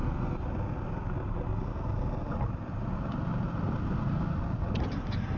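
Motorcycle running under way, heard from the rider's seat as a steady rumble, with a few light clicks near the end.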